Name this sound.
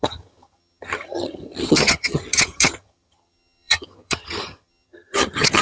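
hand saw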